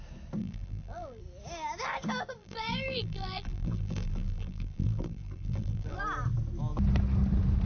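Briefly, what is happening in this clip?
Boat under way on open water.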